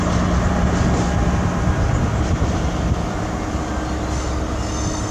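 Class 43 HST power car's diesel engine running under power as the train pulls away, a steady drone with a low hum. Two sharp knocks come about two and a half and three seconds in.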